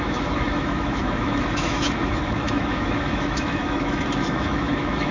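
Steady drone of an idling engine, heard from inside a parked car, with a few light clicks about one and a half seconds in from a plastic fork on a takeout container.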